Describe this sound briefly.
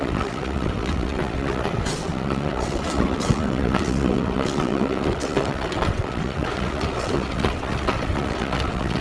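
Steam locomotive running along the line, heard from its cab: a steady rumble of engine and wheels, with scattered clicks of the wheels over the rail joints.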